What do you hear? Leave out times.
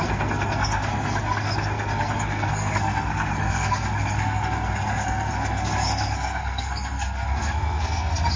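Heavy diesel engine of an earthmoving machine running loudly and continuously. Its low engine note shifts several times.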